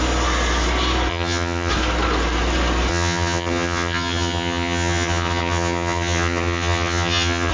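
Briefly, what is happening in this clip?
A CAT 304 mini excavator runs steadily under load while a Blue Diamond brush cutter mulching head chews through brush and wood, with scattered sharp cracks of splintering wood.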